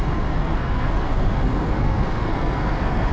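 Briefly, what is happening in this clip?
Steady in-cabin engine and tyre noise of a 2022 Hyundai Tucson with a 1.6-litre engine, driving at low speed on asphalt: a continuous low rumble.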